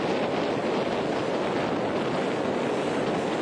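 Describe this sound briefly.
Steady rushing of sea surf mixed with wind buffeting the microphone.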